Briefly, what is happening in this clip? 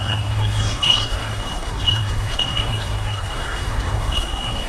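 Rainforest creek ambience: water trickling.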